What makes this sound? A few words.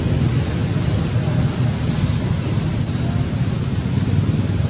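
ambient noise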